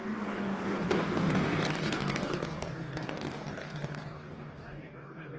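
Several TCR touring cars passing at racing speed, their engines swelling to a loud peak about a second in and then fading away, with a run of sharp exhaust cracks and pops as they go by.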